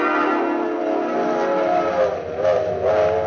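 Orchestral brass holding a long chord of several notes, which shifts and wavers in pitch in its second half.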